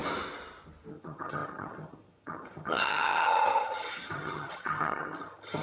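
A man's heavy breaths of effort, about five forceful breaths out in time with the reps of hanging leg raises, the loudest about two and a half seconds in.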